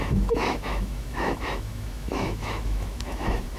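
A voice actor's string of short, gasping breaths, voicing an injured cat in pain.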